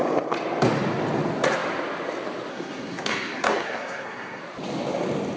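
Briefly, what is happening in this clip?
Skateboard wheels rolling over a hard floor, broken many times by sharp clacks of the board popping and landing tricks.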